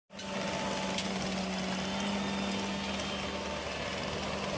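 Engine of a Ditch Witch SK1550 stand-on mini skid steer running steadily with a constant hum as it carries a loaded bucket. The sound cuts off suddenly near the end.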